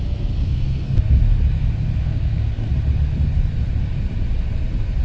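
Steady low rumble of a Volvo 9600 coach under way, heard from inside the passenger cabin: engine and road noise.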